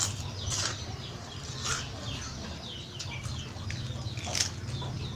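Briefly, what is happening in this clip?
Mouth noises of a person eating by hand: chewing and smacking with an irregular scatter of short, sharp clicks, over a steady low hum.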